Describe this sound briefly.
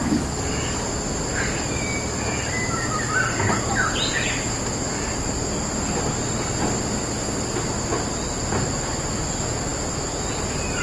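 Insects droning steadily in several constant high tones.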